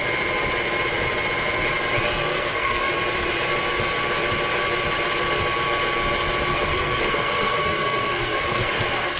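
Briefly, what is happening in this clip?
Electric stand mixer running at low speed, its wire whisk beating cream and sugar in a stainless steel bowl.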